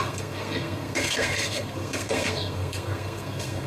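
Metal spoon stirring chicken curry in a metal pot, with a few sharp clinks and scrapes against the pot's side.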